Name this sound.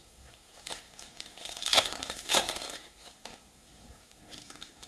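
card pack wrapper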